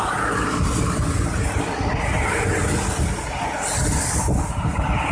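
Road and traffic noise heard from inside a moving vehicle: a steady low rumble with swells of passing traffic, and a brief hiss about three and a half seconds in.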